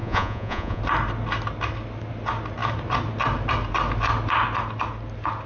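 Kitchen knife mincing julienned ginger on a wooden chopping board: a quick, uneven run of blade knocks on the wood, several a second.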